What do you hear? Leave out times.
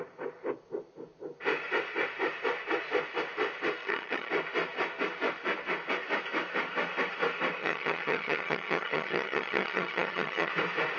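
NSW 50 class steam locomotive 5069 under way.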